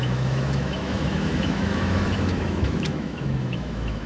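A new Toyota car's engine running and road noise, heard from inside the cabin while driving. A faint high tick repeats about three times a second.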